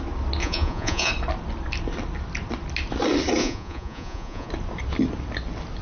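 Metal fork clicking and scraping against a plate as food is scooped up, with chewing in between; the sharpest clicks come about a second in and a longer scrape around the middle.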